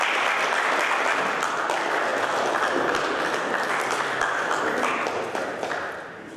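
A small audience applauding: many hands clapping steadily, dying away about five and a half seconds in.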